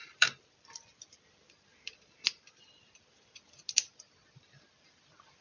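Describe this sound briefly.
Scattered small clicks and taps of an RCA plug and its leads being handled and pushed into an amplifier board's input socket on a workbench.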